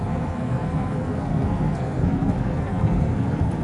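Thunder rumbling low and steadily over falling rain.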